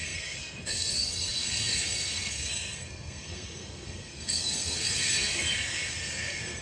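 Freight train cars rolling past, with a low rumble and a high-pitched hiss and squeal from the wheels on the rail. The high part jumps up suddenly about a second in and again near the middle, then fades off each time.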